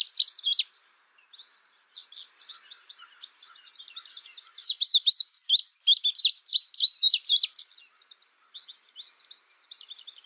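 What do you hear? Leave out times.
Indigo bunting singing.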